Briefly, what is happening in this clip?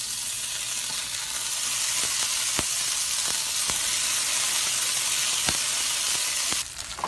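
Butter sizzling as it melts in a nonstick frying pan, stirred with a wooden spatula.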